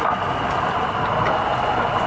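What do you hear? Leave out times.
Boat motor running steadily, a low even rumble.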